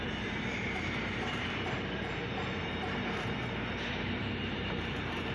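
Steady welding-shop noise: the electric hum of welding machines under a continuous hiss and crackle of arc welding, at an even level throughout.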